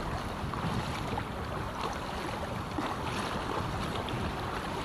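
Wind noise on the microphone over the steady wash of choppy river water against an inflatable stand-up paddleboard, with a few small splashes from paddle strokes.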